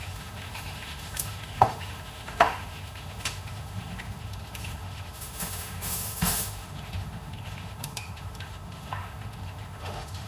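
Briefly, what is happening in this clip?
Fish head pieces frying in a pan of oil, a faint steady sizzle over a low hum.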